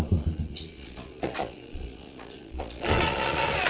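Light clicks and knocks of cans being handled, then about three seconds in a handheld electric can opener starts running on a can lid with a steady motor whine.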